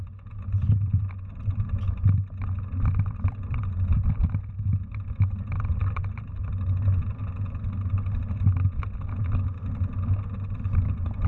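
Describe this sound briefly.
A mountain bike rolling over a rough dirt trail, heard through a handlebar-mounted camera: a steady low rumble with frequent irregular rattles and knocks as the bike jolts over ruts and stones.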